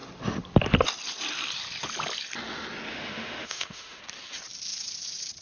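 Knocks against a clear plastic tub about half a second in, followed by a steady rush of water. Near the end, scissors snip open a plastic packet of citric acid with a few sharp clicks and crinkles.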